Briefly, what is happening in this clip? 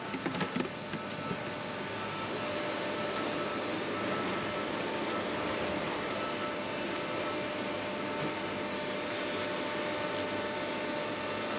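Steady din of a busy thrift-outlet sales floor.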